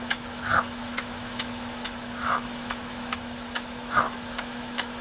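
Galah's beak making a run of sharp clicks, about two a second, as it nibbles, with a throat being cleared about half a second in.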